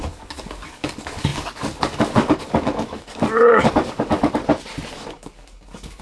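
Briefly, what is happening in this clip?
Cardboard box and packaging being handled: a run of rustles and clicks.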